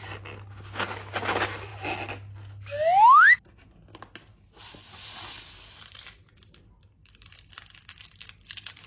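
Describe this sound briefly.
Crinkling and tearing as filled balloons are handled and cut open for slime-making.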